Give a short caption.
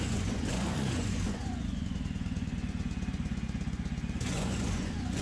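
Kawasaki W800's air-cooled parallel-twin engine idling through stainless headers and reverse-cone megaphone slip-on mufflers with the baffles fitted, blipped with the throttle again and again so the revs jump and fall back each time. A pleasant exhaust note.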